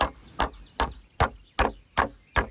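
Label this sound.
hammer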